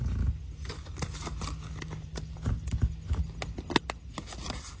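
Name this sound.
ribbon cable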